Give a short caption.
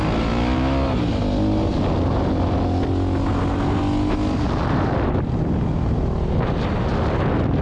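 Yamaha WR250R's single-cylinder four-stroke engine under way, its revs rising and falling several times as the rider works the throttle, over heavy wind rush on the helmet camera.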